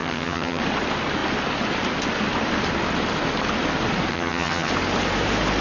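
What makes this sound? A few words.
stream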